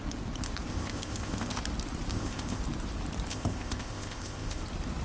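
Steady rain: an even, constant noise with a deep low rumble, scattered with many sharp drop ticks.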